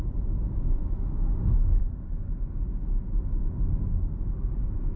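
Steady low road rumble heard inside the cabin of a moving Tesla electric car.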